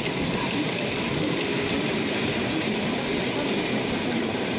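Model container train running on the layout track through a tunnel, a steady rolling rumble with light irregular clicking from the wheels and mechanism.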